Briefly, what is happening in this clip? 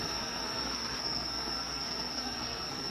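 E231 series 1000 commuter train receding after passing, its running noise on the rails fading slowly. A steady high chirring of crickets runs underneath.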